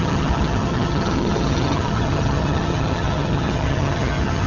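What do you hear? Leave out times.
Airbus sightseeing helicopter in flight, heard from inside the cabin: a steady loud drone of turbine and rotor with a low, pulsing rotor beat.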